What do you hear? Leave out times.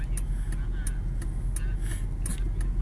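Pickup truck cabin at low driving speed: a steady rumble of engine and road noise.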